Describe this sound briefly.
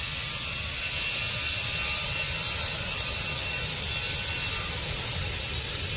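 Citilink Airbus A320's jet engines spooling up for take-off.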